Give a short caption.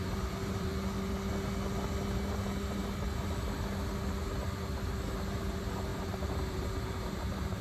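Honda CB1000R's inline-four engine running steadily at highway cruising speed.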